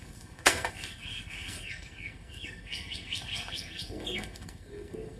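A sharp click about half a second in, then a small bird chirping a quick series of short notes that speed up and rise in pitch.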